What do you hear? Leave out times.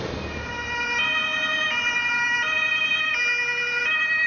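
German police two-tone sirens.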